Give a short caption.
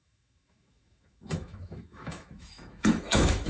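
Interior door being handled and opened.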